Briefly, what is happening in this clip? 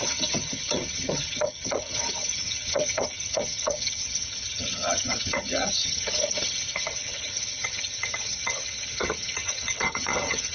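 Garlic and ginger sizzling in olive oil in a frying pan, with a steady high hiss, while a spatula stirs and scrapes them, giving many short clicks and taps against the pan.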